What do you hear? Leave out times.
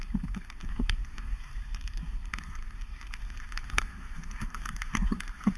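Mountain bike riding over a wet gravel and dirt track: tyres crackling and splashing on the wet ground, the bike rattling over bumps with many sharp clicks, and a low wind rumble on the bike-mounted camera's microphone.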